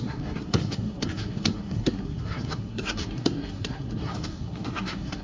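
Stylus writing on a tablet: faint, irregular light taps and short scratches as figures are hand-written.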